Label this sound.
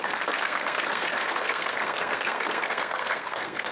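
audience applause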